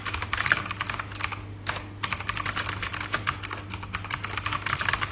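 Typing on a computer keyboard: a quick run of key clicks, a short pause about one and a half seconds in, then a second longer run of typing.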